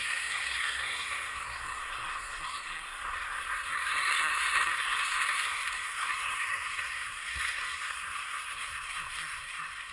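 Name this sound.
chairlift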